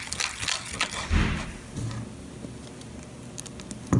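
Metal spoon stirring clear glue and borax activator in a plastic bowl, clicking and scraping against the sides as the mixture thickens into slime. There is a quick run of clicks at first, a dull thump about one and a half seconds in, then quieter stirring.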